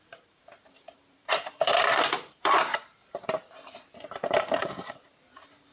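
Plastic engine cover knocking and rattling as it is fitted back over the engine, in irregular clusters of sharp clatter, loudest about one and a half to two and a half seconds in.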